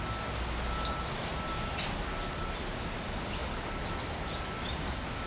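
Birds chirping in short, sweeping high calls a few times over a steady hiss of outdoor background noise, with a faint short note repeating about every half second.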